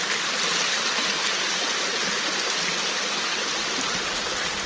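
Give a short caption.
Steady rushing and splashing of water cascading down the stepped granite bed of an ornamental fountain channel.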